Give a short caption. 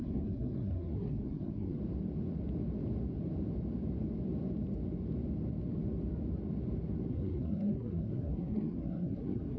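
Cabin noise of a jet airliner in flight, heard from a window seat: a steady low rumble of engines and airflow that holds unchanged throughout.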